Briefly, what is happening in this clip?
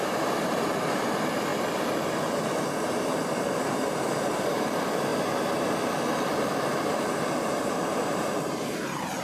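Handheld propane torch burning with a steady hiss while it heats a battery-cable lug for soldering.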